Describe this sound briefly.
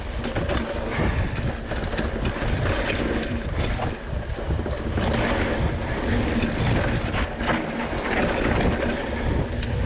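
Mountain bike rolling along a dirt trail: a continuous rough rumble of tyres on dirt, with many short knocks and rattles from the bike over bumps and wind buffeting the microphone.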